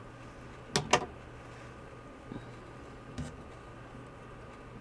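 Scissors snipping through cotton crochet yarn: a sharp double click about half a second in, with a fainter click later.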